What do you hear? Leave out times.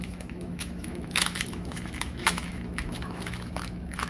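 Foil wrapper of a Pokémon trading card booster pack crinkling and crackling in the hands as it is worked and torn open, in many small irregular crackles.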